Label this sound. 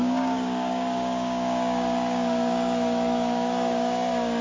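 car engine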